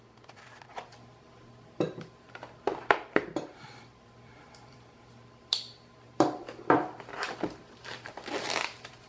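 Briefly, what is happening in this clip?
Plastic shrink wrap on a small boxed SSD being slit with a pocket knife and peeled away.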